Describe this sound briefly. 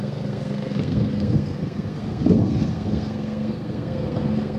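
Wind buffeting the microphone.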